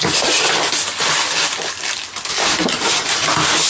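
Plastic bag and packing wrap crinkling and rustling as it is handled and pulled out of a cardboard box, in irregular bursts that grow denser near the end.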